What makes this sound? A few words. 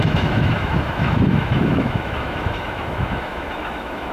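freight train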